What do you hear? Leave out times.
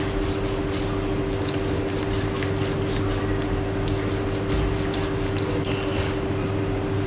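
Kitchen knife cutting incisions into raw boneless chicken thigh on a plastic cutting board: soft, irregular little cuts and ticks of the blade.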